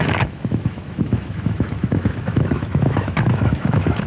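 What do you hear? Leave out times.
Galloping horses' hooves on an old film soundtrack: rapid, irregular hoofbeats.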